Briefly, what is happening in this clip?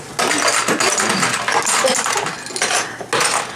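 A spoon and chopsticks clicking and scraping against bowls in quick, irregular clinks as cereal is eaten fast.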